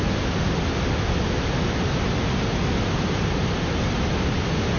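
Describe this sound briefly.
Shoshone Falls: the steady rush and roar of a large waterfall, an even wash of falling water with no breaks.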